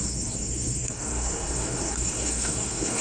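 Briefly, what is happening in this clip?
Ashoka ground spinner fireworks (chakri) spinning and hissing loudly as they throw sparks.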